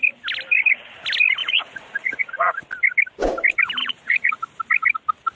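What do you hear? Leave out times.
Female common quail calling.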